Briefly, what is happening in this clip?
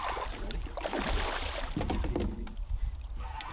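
A hooked coho salmon splashing at the surface beside an aluminium fishing boat.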